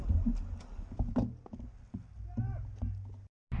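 Wind rumbling on an outdoor microphone beside a bike race, with scattered knocks and short bursts of spectators' voices, cutting off abruptly just before the end.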